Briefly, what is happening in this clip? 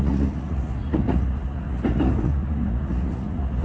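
A JR West 221 series electric train running, heard from inside the train: a steady low rumble with irregular clacks as the wheels pass over rail joints and points.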